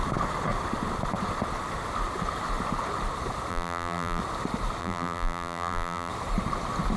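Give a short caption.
Steady rush of a fast stream riffle, with a few light knocks and taps.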